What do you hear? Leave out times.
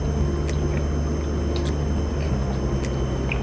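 A person chewing a mouthful of instant cup noodles, with a few faint scattered clicks, over a steady low hum.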